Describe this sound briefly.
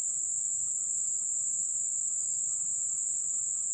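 A steady, high-pitched chorus of insects that holds through the whole stretch.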